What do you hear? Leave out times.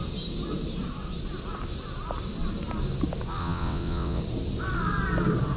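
Birds calling with a run of short, harsh calls, over a steady high hiss. Light footsteps on a wooden footbridge can be heard alongside.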